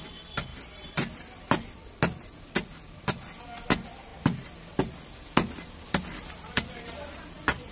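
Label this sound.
dirt crushing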